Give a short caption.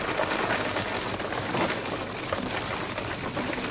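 A long, continuous shower of cardboard jigsaw pieces pouring down from a tipped-over box and pattering onto the floor and a growing heap of pieces.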